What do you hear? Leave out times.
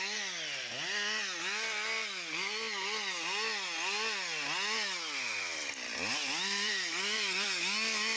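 Husqvarna 572XP two-stroke chainsaw revving up and down in quick repeated cuts while limbing a felled trunk, its pitch rising and falling with each cut.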